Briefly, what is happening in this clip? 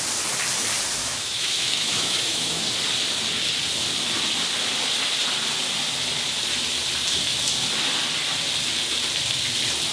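A floor squeegee dragged across a soaked, foamy rug in three swishing strokes, pushing a wave of dirty wash water.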